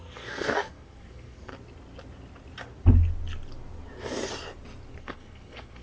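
A person slurping noodles with chopsticks from a bowl of budae-jjigae, two short slurps of about half a second each, one near the start and one past the middle, with small chewing clicks in between. A low thump about two and a half seconds in is the loudest moment.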